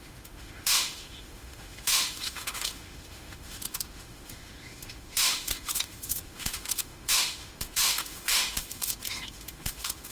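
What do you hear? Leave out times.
Rifle shots: many sharp cracks at irregular intervals, some close together.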